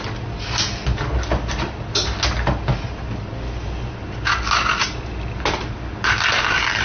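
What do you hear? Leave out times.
Scattered light taps and clicks as green pepper pieces are set onto a parchment-lined metal baking tray and a knife is handled on a plastic cutting board, with paper rustling now and then, over a steady low hum.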